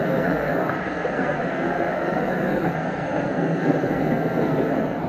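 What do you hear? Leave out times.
Creek water rushing over rocks and falls: a steady noise.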